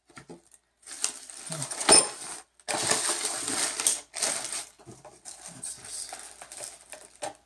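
Plastic bags of small parts crinkling and rustling as they are handled and rummaged through in a cardboard box, with one sharp click a little over one and a half seconds in.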